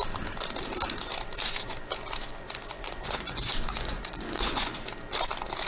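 Foil wrapper of a Panini Prizm baseball card pack crinkling in irregular crackles as it is torn open and handled by gloved hands.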